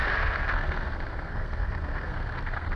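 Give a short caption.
Airflow rushing past a camera mounted on a hang glider in free flight.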